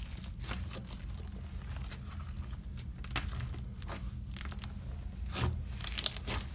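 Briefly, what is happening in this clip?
A thick pink slime with small sprinkle-like bits being stretched, folded and poked by hand, giving irregular sticky crackling and clicking with now and then a sharper, louder pop.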